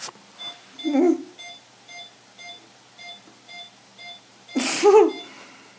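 Patient monitor beeping steadily about twice a second, a pulse beep that follows the patient's heartbeat. A person makes two short muffled vocal sounds over it, the louder about five seconds in.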